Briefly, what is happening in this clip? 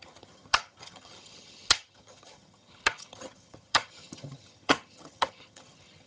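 Plastic clips between a laptop's palm rest and base snapping into place as the edges are pressed down: about eight sharp clicks at uneven intervals.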